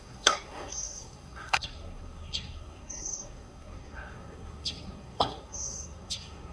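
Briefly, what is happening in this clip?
Songbirds chirping and calling over and over, short sweeping notes repeated in quick runs.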